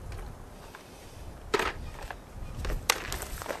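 Wind noise on the microphone, with a few short clicks and knocks of handling. The clearest knock is about two seconds in, and another comes just after three seconds.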